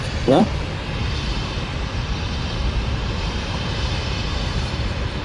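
A steady low rumbling noise with a hiss above it, holding at an even level. A brief voice sound comes just after the start.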